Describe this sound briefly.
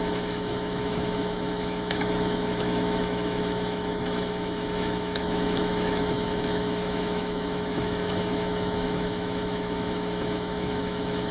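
Steady, faint electrical mains hum, with a couple of faint ticks from a felt-tip marker writing on a whiteboard.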